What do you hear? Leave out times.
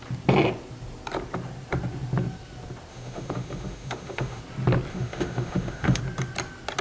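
Irregular small plastic clicks and knocks as plastic blades are fitted by hand into a grass trimmer's cutting head.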